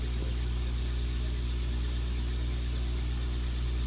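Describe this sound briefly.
Aquarium equipment running: a steady low electric hum with an even hiss over it, such as an air pump driving the bubble stream in the tank.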